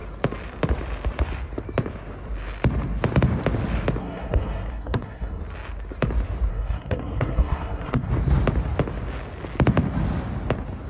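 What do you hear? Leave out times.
Aerial fireworks going off, with many sharp bangs in quick, irregular succession over a continuous low rumble.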